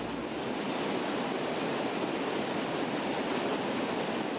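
Floodwater rushing in a torrent over rubble and debris, a loud steady rush.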